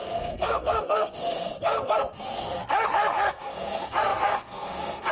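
A man imitating a dog barking, his hand cupped over his mouth: loud, short barks in quick runs of three to five, cutting off suddenly at the end.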